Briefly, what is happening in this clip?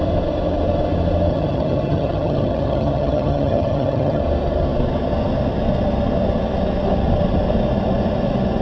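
Kia Sportage QL's engine and road noise heard from inside the cabin while it is driven hard on track, a steady rumble with engine tones rising and falling.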